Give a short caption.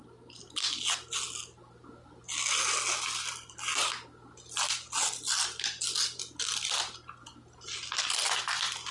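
Paper label being peeled and torn off a cardboard refrigerated-dough canister.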